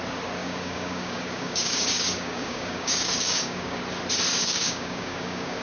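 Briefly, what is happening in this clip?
Gravity-feed air spray gun spraying paint in quick trigger pulls.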